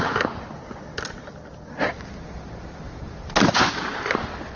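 Shotgun blast echoing away, followed about three and a half seconds later by a second loud shotgun blast that rings off over about a second. The shotgun is firing an improvised load of a single glass marble.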